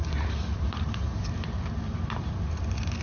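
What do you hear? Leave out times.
Scissors snipping through faux fur, trimming the excess around the edge of a slider's sole. A few separate cuts come first.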